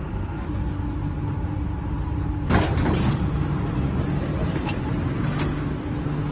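Steady hum inside a Dubai Metro train car at the station. About two seconds in comes a sudden loud hiss as the sliding doors open.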